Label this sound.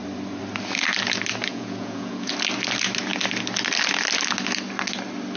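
plastic bag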